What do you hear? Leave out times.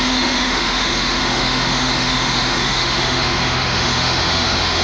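NI Railways Class 4000 CAF diesel multiple unit's diesel engines running steadily as the train moves off along the platform, growing gradually louder.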